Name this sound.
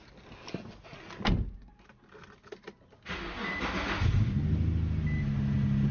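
car engine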